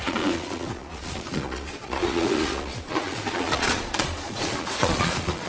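Polystyrene foam packing squeaking and creaking as it is gripped, twisted and pulled off a car subwoofer, in irregular rubbing squeals that come thickest in the middle of the stretch and again near the end.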